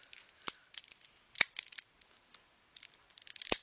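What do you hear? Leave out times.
Black holey megaminx being twisted in the hands: scattered plastic clicks as its layers turn.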